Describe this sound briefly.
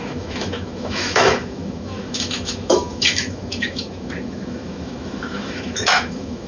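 Eggs being knocked against the rim of a stainless steel stand-mixer bowl and cracked in: four sharp knocks.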